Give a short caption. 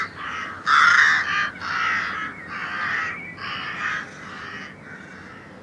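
A gull calling: one longer opening note.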